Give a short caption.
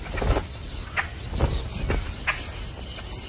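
Vultures pecking and shuffling at a carcass they cannot break open: about seven faint, sharp taps and rustles, irregularly spaced.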